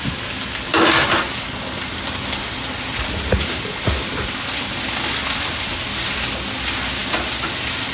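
Broccoli rabe, red onions and mushrooms sizzling faintly in a little oil in a sauté pan while being stirred with a spatula. There is one brief louder scrape about a second in, and two low knocks around three and a half seconds in.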